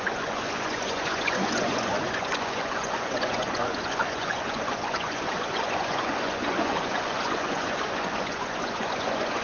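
Shallow river current rushing steadily over a rocky riffle.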